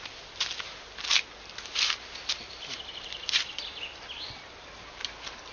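A handful of short, irregular scuffing and rustling noises over a steady outdoor background.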